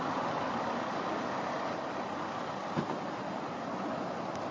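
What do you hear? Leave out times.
Steady noise of distant road traffic, with a couple of faint clicks; no gull calls are heard.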